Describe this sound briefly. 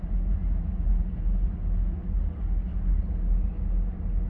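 Low, steady rumble of a distant local freight train on the main line.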